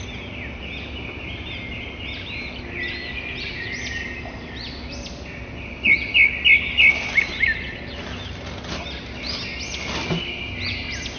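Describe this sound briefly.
Birds chirping in bursts of quick, high notes, several times over, with a few faint clicks and rustles in between.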